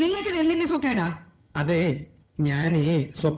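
Voices in dialogue, with a steady, high-pitched cricket trill running unbroken underneath as night ambience.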